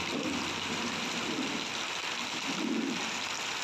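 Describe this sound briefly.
Steady rain falling, a continuous even hiss.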